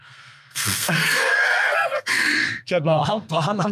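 A man's loud, breathy gasp with his voice wavering through it, lasting about a second and a half, followed by talk.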